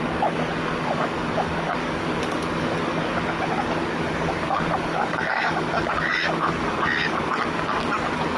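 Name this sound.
duck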